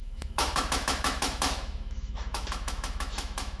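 Rapid knocking on a door with a fist, in two flurries of about a second each, over a steady low hum.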